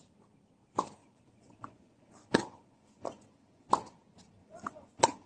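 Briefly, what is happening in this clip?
Tennis ball hit by rackets and bouncing on a hard court during a singles rally: a string of sharp, short pops.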